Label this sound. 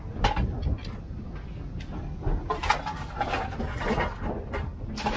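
steam locomotive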